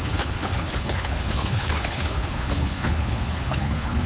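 Footsteps of people walking on a brick paver path, short hard clicks of shoe soles, over a steady low rumble.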